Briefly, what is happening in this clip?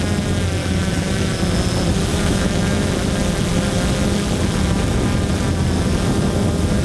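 Blade 350 QX2 quadcopter's propellers and motors running at low speed on the ground.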